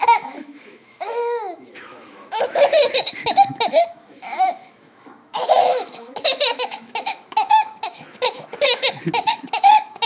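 A toddler laughing hard in repeated bouts of rapid giggles, with short breaks between the bouts.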